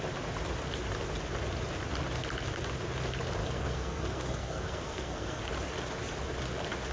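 Steady rain: an even, faint hiss with scattered individual drops ticking, over a low hum. A single soft knock right at the start.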